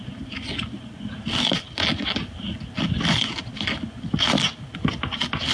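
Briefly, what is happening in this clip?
Moluccan cockatoo shredding a sugarcane stalk with its beak: irregular cracks, crunches and tearing of the fibrous cane, sometimes in quick clusters of several snaps.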